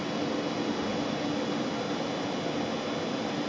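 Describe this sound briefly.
Two Taurus electric locomotives standing coupled with their auxiliary cooling blowers running, a steady humming whir with a few constant tones.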